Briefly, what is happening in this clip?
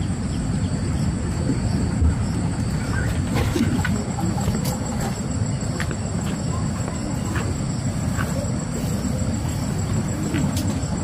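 Insects chirring steadily in a high, thin band, with occasional light clicks and taps.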